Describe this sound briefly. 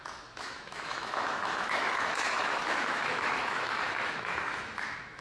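Audience clapping in a snooker arena.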